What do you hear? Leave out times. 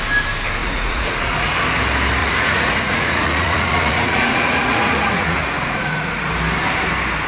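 XGMA wheel loader's diesel engine running hard while the loader scoops and lifts a bucket of soil.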